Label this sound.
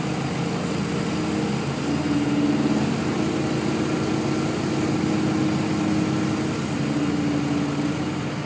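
motor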